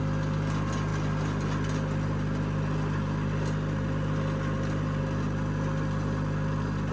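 Tractor engine running at a steady speed, a loud, even drone that holds one pitch throughout, with a few faint light clicks over it.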